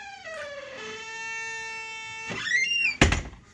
Door close Dave (1)
A door closing that needs its hinges oiled
close, creak, door, squeak